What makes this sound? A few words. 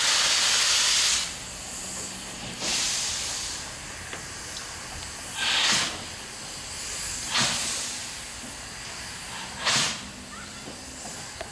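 steam locomotive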